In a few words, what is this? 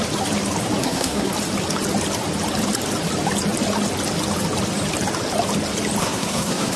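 stream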